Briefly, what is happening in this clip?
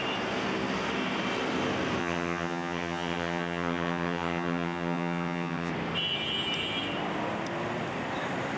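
Busy road traffic: a steady din of passing engines and tyre noise.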